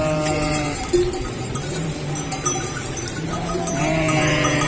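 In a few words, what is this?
sheep flock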